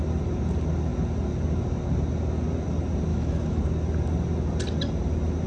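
Steady low background hum and hiss, with a brief double chirp from a budgerigar about four and a half seconds in.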